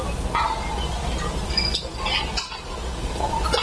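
Badminton rally: sharp racket strikes on the shuttlecock about once a second, with short squeaks of court shoes on the floor over the low rumble of the hall.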